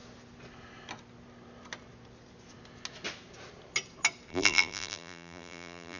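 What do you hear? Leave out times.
Sockets and hand tools clinking and clanking against steel at a truck's front wheel hub while the wheel bearing's mounting bolts are being worked on: scattered single metallic knocks, a few of them ringing sharply, over a steady low hum.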